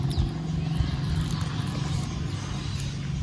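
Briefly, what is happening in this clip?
Baby otter chewing and smacking on pieces of raw catfish, a rapid run of small wet clicks and crunches, over a low steady rumble.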